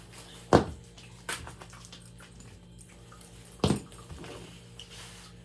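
Two dull thumps about three seconds apart, over a low steady hum.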